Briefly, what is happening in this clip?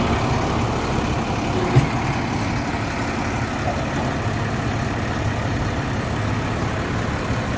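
Drill rig truck's diesel engine running steadily, powering the hydraulics as the auger mast is raised.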